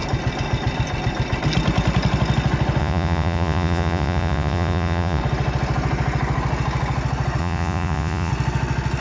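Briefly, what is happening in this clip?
Garden tractor engine running with a fast, even low pulse.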